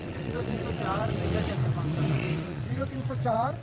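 Street traffic: a steady low engine hum of nearby vehicles, with a man's voice speaking briefly about a second in and again near the end.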